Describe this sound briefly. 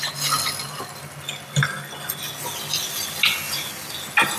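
Light metal clinks and scrapes, scattered and irregular, as asparagus spears are moved from a metal baking tray onto grill grates.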